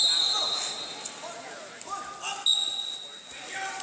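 Referee's whistle blown twice over hall chatter: a blast of about a second at the start and a shorter one near three seconds in, the second as the bout's clock starts running.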